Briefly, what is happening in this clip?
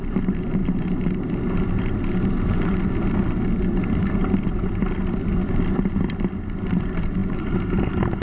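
Steady rumbling ride noise from a mountain bike rolling along a gravel towpath, with tyre roar and wind buffeting the camera's microphone and a few light clicks and rattles from the bike.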